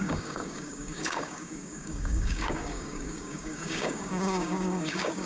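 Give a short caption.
Insects in the riverside forest give a steady high-pitched drone. Scattered sharp clicks and taps sound over it.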